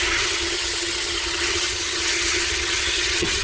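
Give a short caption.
Chopped Swiss chard, onion and garlic sizzling in oil in a pot, stirred with a wooden spatula; the chard is wilting and has begun to give off its water.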